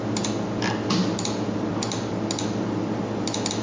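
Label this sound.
computer mouse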